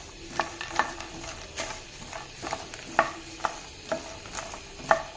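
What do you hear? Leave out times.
Wooden spatula knocking and scraping against a pan as makhana (fox nuts) are stirred while they roast in ghee.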